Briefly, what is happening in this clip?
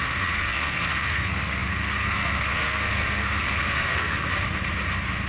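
Cruiser motorcycle running at a steady cruising speed, its engine a low steady rumble under loud wind rushing over the microphone.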